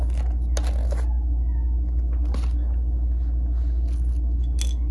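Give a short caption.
Plastic Lego bricks clicking and clattering as they are sorted, set down on a wooden floor and pressed together, with a few brief rustles of the paper instruction booklet. A steady low hum runs underneath.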